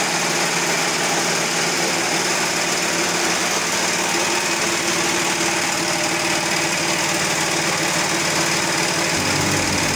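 Coffee grading machine running: its vibrating perforated metal sieve deck shakes and green coffee beans rattle steadily across the screen and down the outlet chute.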